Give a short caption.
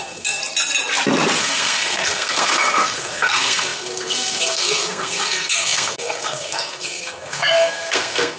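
Dishes being washed by hand at a stainless steel kitchen sink. A few clinks of glass and crockery come first.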